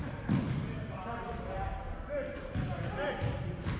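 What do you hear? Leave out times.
Pickup basketball on a hardwood gym floor: a basketball bouncing with dull thuds and sneakers giving several short, high squeaks as players cut and stop, all echoing in the gym.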